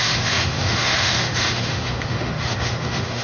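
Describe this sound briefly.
Soapy sponges squeezed again and again in thick foam by gloved hands.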